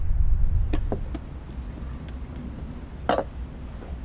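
Light clicks and knocks from tomatoes being handled in an enamel bowl: a few sharp ticks, then one louder knock about three seconds in. A low rumble fades out within the first second.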